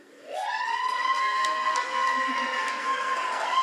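An audience member's long high 'woooo' cheer, sliding up and then held for about three seconds, dipping and rising again near the end, over applause from the crowd.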